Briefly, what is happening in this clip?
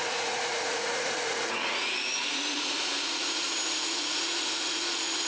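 Table saw running and ripping alder boards, a steady motor and blade whine with the rasp of the cut.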